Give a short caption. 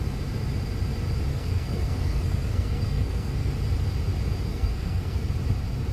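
Steady cabin noise of an ATR 72-500's turboprop engines and propellers heard in the cockpit: a deep, even rumble.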